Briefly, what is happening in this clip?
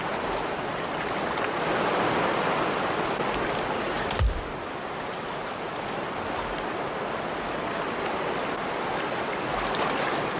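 River water rushing steadily.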